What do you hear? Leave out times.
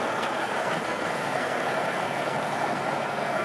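1992 Autocar ACL tandem-axle truck's diesel engine idling steadily.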